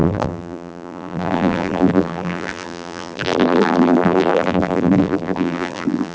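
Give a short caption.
Canoe paddling.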